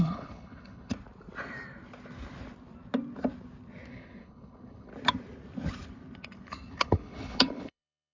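A hand rummaging inside a small wooden box: scattered sharp taps and knocks, about eight over the few seconds, with a brief falling voice sound at the very start.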